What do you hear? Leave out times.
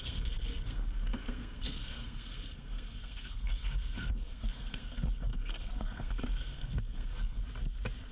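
Wind buffeting the microphone over the rush and splash of water along the hull of a Tartan 10 sailboat heeled over and sailing hard through choppy waves.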